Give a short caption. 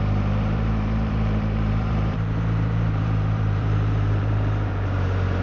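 Engine of a Lull 6K-42 telehandler forklift running as the machine drives over rough, rocky hillside ground.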